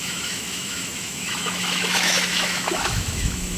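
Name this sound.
fish splash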